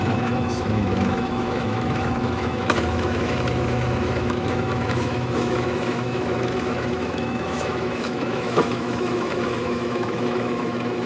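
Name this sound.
juicer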